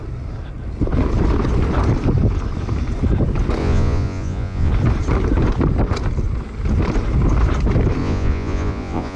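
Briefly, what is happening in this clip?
Mountain bike running fast down a rough dirt trail: wind buffeting the microphone over the rolling tyre noise, with frequent sharp knocks and rattles from the bike over roots and rocks.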